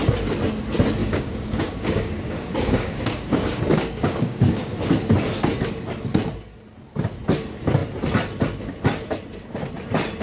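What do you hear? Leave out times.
HO-scale model train running past, its wheels clicking rapidly over the rail joints and turnout.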